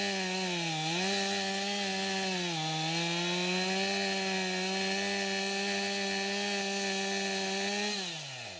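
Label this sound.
chainsaw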